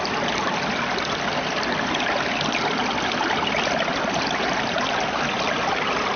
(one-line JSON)
{"title": "Bubbling streams amongst granite rocks, Baie-des-Rochers, QC, Canada - Bubbling streams amongst granite rocks", "date": "2021-10-25 13:22:00", "description": "The small river that meets the St Lawrence at the Baie des Rochers. Two mics suspended just above the water surface were moved slowly to bring out the infinite number of different ripples and eddies present.", "latitude": "47.95", "longitude": "-69.81", "altitude": "15", "timezone": "America/Toronto"}